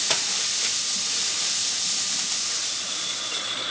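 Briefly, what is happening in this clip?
Automatic labeling machine and conveyor running with a steady whir and hiss.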